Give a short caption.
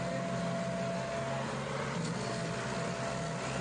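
Two diesel tractors, a Massey Ferguson 240 and a Ghazi, running at full throttle under heavy load as they pull against each other in a tug-of-war.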